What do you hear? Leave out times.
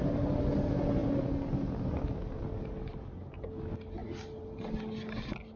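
Boat's outboard motor running under way, with a heavy low rumble of engine and wind.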